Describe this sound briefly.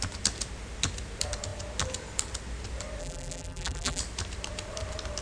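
Computer keyboard keys clicking in quick, irregular runs of typing as a terminal command is typed, over a low steady hum.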